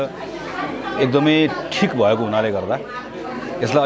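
Only speech: a man talking, with other voices faintly behind.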